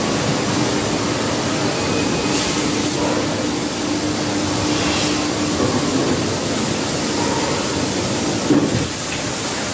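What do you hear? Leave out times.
Techne Twin 400 extrusion blow moulding machine running in production.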